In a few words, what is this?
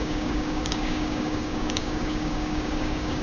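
computer keyboard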